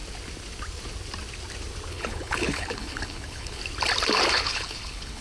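Water splashing as a landing net is pushed through a shallow river to scoop up a hooked chub. There is a small splash about two seconds in and a bigger one about three and a half seconds in, over a low steady rumble.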